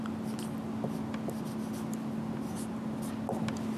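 Dry-erase marker writing a word on a whiteboard: faint short strokes, with one sharper tick about three and a half seconds in.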